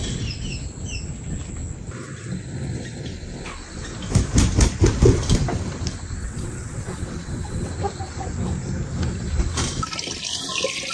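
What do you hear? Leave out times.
Insects trilling steadily around foraging chickens.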